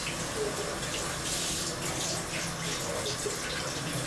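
Water running from a kitchen tap and splashing unevenly into the sink.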